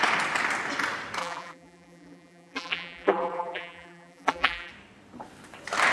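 Audience applause dies away into a hush, then a few sharp clicks of snooker balls: the cue tip striking the cue ball and balls knocking together. Applause swells again near the end as the blue is potted.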